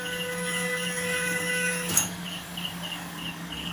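Stepper motor of a DIY Arduino vending machine running at a steady speed with an even whine as the mechanism moves a bottle. It cuts off about two seconds in with a sharp click, over a low steady hum and a faint high chirp repeating two or three times a second.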